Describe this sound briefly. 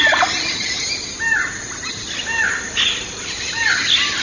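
A nesting colony of icterid birds calling from trees hung with woven pouch nests.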